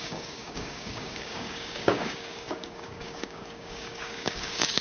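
Light knocks and clicks of things being handled at a kitchen counter, the sharpest about two seconds in and just before the end, over a faint steady hum.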